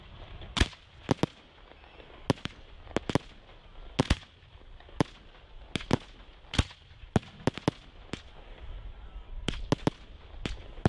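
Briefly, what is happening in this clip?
Aerial fireworks display.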